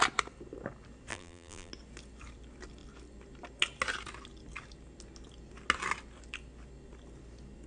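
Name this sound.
chewing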